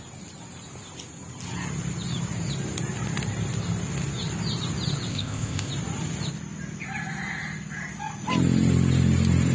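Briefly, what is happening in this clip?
Chickens clucking, with cooking in a wok over a wood fire.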